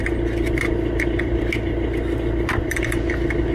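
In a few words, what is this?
spanner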